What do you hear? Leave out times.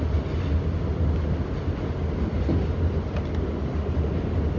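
New York City subway train running, heard from inside the car.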